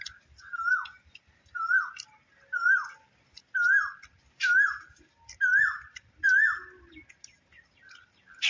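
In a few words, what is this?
bird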